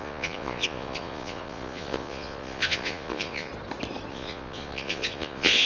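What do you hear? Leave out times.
Tennis rally on a hard court: irregular sharp racket strikes and ball bounces.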